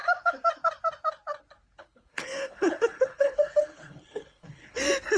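Several young men laughing: a quick run of "ha-ha-ha" laughter fades out over the first second and a half. After a short pause a brief knock comes about two and a half seconds in, and more laughing and giggling follows.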